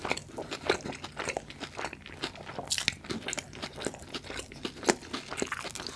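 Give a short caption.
Close-miked eating of crispy fried Korean street food: a steady run of crunching bites and chewing, with a few louder crunches scattered through.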